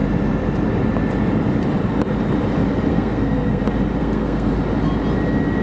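Steady cabin noise inside an Airbus A320 airliner on short final approach: engine and airflow noise with a faint steady high whine.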